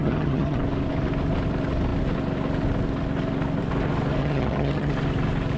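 Boat engine running at a steady speed, a constant drone with an even pitch, heard from on board the moving river boat.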